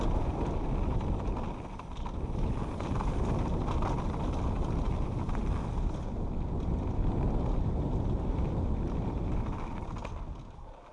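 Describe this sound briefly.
Wind buffeting a helmet-mounted camera's microphone as a downhill mountain bike rides fast down a dirt and gravel trail, mixed with tyre and bike rattle.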